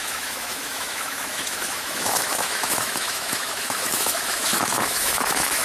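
Steady rushing of a creek, with irregular crunching footsteps starting about one and a half seconds in.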